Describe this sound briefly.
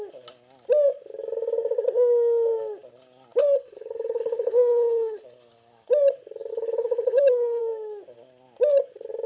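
A Barbary dove (puter) cooing in a deep, bass voice.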